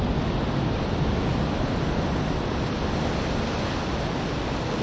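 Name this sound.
wind and waves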